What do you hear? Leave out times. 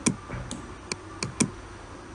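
Computer mouse clicking.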